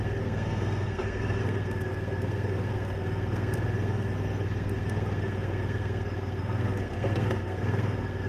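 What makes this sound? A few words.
motorcycle engine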